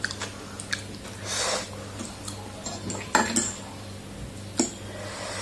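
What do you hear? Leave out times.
Close-miked mouth sounds of chewing steamed momo dumplings: soft, wet clicks and smacks at irregular intervals.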